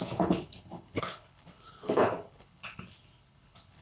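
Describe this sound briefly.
Hands handling wires and small metal parts inside an opened sandwich toaster: scattered clicks, rustles and knocks.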